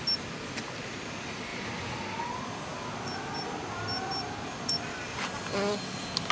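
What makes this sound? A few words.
traffic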